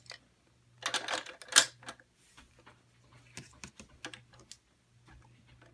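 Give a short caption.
Hard plastic toy parts clicking and rattling as a toy recycling bin is worked on the lifter of a Playmobil toy recycling truck.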